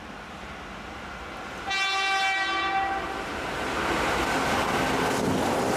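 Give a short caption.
Keihan 6000 series electric train approaching and passing at speed.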